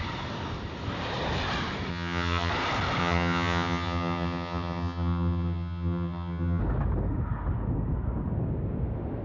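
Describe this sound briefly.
Passenger train passing close by.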